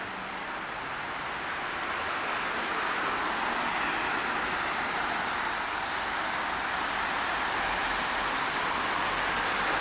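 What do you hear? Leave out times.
Road traffic on a city street.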